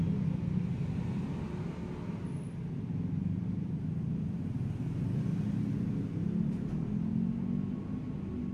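Road traffic noise: a steady low rumble of motor vehicles running.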